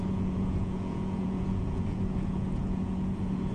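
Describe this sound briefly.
Car driving at highway speed.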